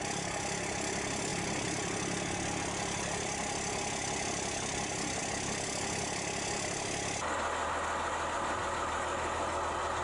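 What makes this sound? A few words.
truck engine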